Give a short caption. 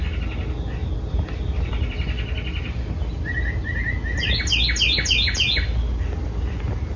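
Songbirds singing.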